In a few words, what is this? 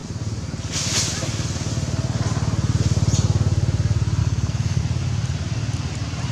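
vehicle engine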